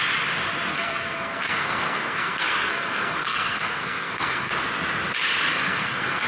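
Ice hockey play in an echoing rink: a series of sharp clacks of sticks on the puck and ice, about eight in all, the loudest at the start and about five seconds in.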